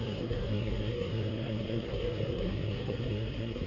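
Steady low rush of airflow over the canopy, heard inside the cockpit of a Schempp-Hirth Mini Nimbus sailplane as it slows toward a stall at about 30–35 knots.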